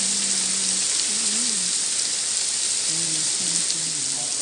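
Artificial rain from the Rain Room installation falling in a steady hiss, with faint voices talking under it.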